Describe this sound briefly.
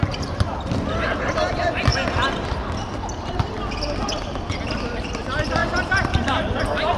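Football players shouting and calling to each other across the pitch, with scattered sharp thuds of the ball being kicked and bouncing on the hard court surface.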